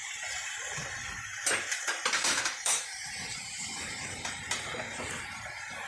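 A metal spoon stirring and scraping sautéing red spinach in a metal kadai, with several sharp knocks of the spoon against the pan between about one and two and a half seconds in, over a steady sizzling hiss.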